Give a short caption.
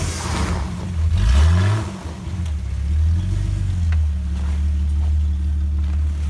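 Jeep Grand Cherokee WJ engine running low while crawling a rocky, rutted off-road trail. The driver blips the throttle in about five short bursts, each revving up and dropping back.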